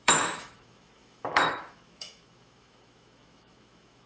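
Small hammer striking a steel center punch to peen the base of a reproduction front sight blade, spreading the metal so it fits snugly in the sight block. One sharp blow with a brief metallic ring, then a quick double blow about a second later and a light tap.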